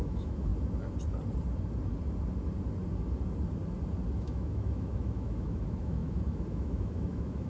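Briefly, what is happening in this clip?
Steady low rumble of tyres and engine heard from inside a car's cabin while driving along a winding mountain road.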